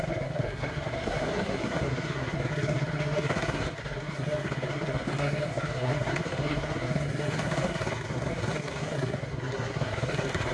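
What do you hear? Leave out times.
Quarter midget race car's small single-cylinder engine running hard on track, heard from a camera mounted on the car.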